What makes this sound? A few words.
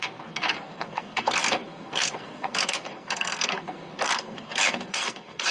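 ratchet wrench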